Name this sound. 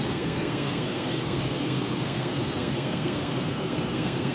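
machine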